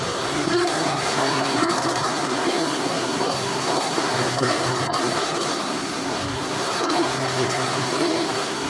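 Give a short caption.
Hoover Dirt Finder Legacy upright vacuum running steadily on carpet: a constant motor hum and rush of air with a thin high whine on top.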